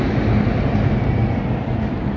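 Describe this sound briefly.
Street traffic.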